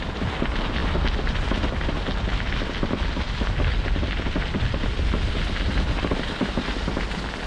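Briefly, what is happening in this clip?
Steady wind rumble and buffeting on the microphone of a camera carried on a moving bicycle.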